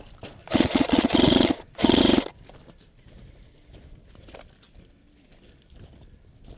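Airsoft electric rifle, the uploader's G&G F2000, firing two full-auto bursts close to the microphone: a longer burst of about a second, then a short one about half a second later, each a rapid even rattle of the gearbox cycling.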